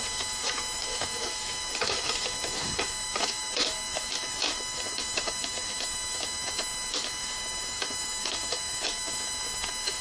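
Scattered light clicks and taps of a Phillips screwdriver turning out the cover screws of a plastic Davis VantageVUE weather-sensor housing, with one sharper click about four seconds in.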